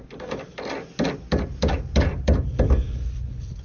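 Steel nut being run onto the anti-roll bar's end-link bolt by hand, with the parts clicking and knocking together: about a dozen irregular clicks, loudest in the middle.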